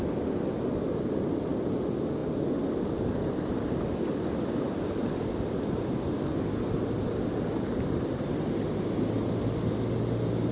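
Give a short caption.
Continuous low rumble of wind buffeting the action-camera microphone, mixed with surf breaking and washing around the wader.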